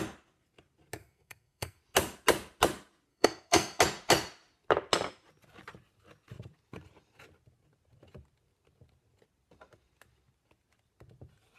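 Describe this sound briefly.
Ball-peen hammer peening copper rivets through a 16-gauge steel strip into a leather bracer, with the rivet heads backed on an anvil horn.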